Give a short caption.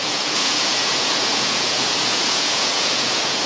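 Steady, loud rushing hiss of running industrial machinery in a factory hall, even throughout with no knocks or breaks.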